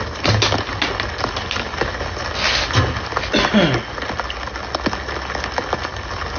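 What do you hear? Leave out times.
Steady patter of rain playing from a street live stream through a speaker.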